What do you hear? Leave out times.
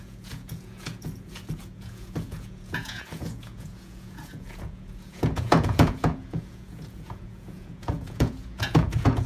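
Gloved hands patting and pressing a soft besan (gram flour) roti dough flat in a stainless steel bowl: clusters of slaps and thumps with the odd metallic clink of the bowl, over a steady low hum.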